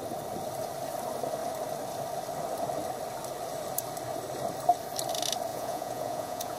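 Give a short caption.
Muffled underwater sound of a scuba dive.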